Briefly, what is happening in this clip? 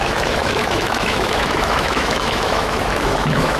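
Steady splashing of running water.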